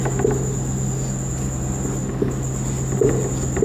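Marker pen writing on a whiteboard: a few short soft taps and strokes over a steady low electrical hum and a faint high-pitched whine.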